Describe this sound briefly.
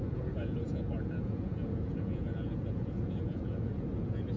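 Airbus A320 cabin noise heard from a window seat beside the engine: a loud, steady roar of the jet engine and airflow that does not change.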